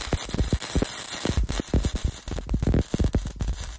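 Wire-feed (MIG) welder arc running a bead on a steel bumper: a steady frying hiss broken by irregular crackling pops, with a brief break just before the end.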